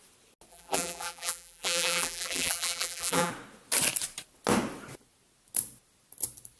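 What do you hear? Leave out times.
Plastic wrapping being torn and crinkled off packs of Neoballs magnetic balls and their cardboard boxes handled, in separate bursts of tearing and rustling with sharp clicks between.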